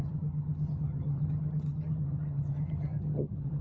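Yamaha Bolt motorcycle's air-cooled V-twin engine idling with a steady low throb.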